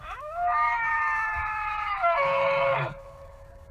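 Bull elk bugling: one long call that glides up into a high, steady whistle, then steps down in pitch with a low rough tone beneath it and cuts off about three seconds in.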